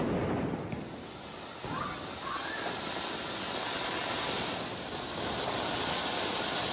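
Two flower-pot fountain fireworks spraying sparks with a steady hiss that swells over several seconds. A small sharp crack comes about one and a half seconds in.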